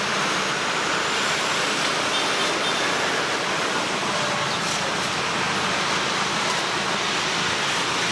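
Steady rushing roar of a gas stove burner under an aluminium cake mould pan, with a few light clicks.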